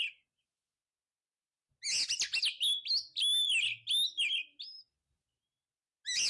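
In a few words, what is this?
magpie-robin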